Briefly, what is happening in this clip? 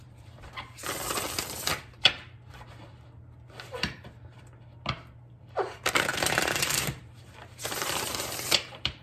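A new Witch's Tarot deck being shuffled by hand.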